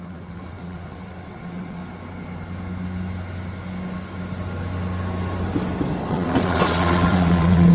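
Class 158 diesel multiple unit arriving along the platform, its underfloor diesel engines running with a steady low hum that grows steadily louder. Wheel and rail noise swells near the end as the unit draws alongside.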